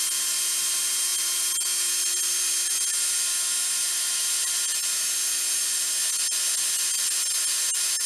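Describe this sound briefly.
Electric drill with a 5 mm wood bit running at a steady high speed, boring a hole through a lacquered kitchen drawer front. It is a hard bore.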